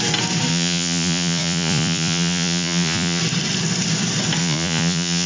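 White bitter gourd strips sizzling steadily in hot oil in a pan, stirred and tossed with a wooden spatula that makes small scraping ticks against the pan.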